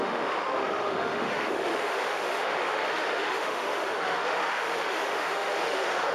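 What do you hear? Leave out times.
Speedboat running at speed across open water: a loud, steady rush of wind, water and engine noise blended together, unchanging throughout.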